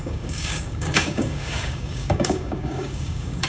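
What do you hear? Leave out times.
A few sharp metallic clicks and knocks as tools and parts are handled on a motorcycle frame during assembly, over a low steady hum.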